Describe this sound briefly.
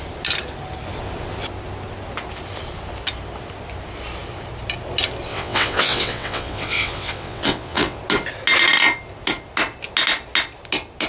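Blacksmith's hand hammer striking hot steel on an anvil: a few single blows.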